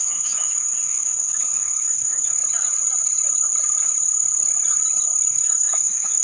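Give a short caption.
Insects shrilling in one steady, high-pitched unbroken note, with a fainter lower tone beneath it.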